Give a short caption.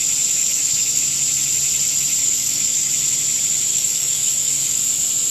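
Steady, high-pitched chorus of insects trilling without a break.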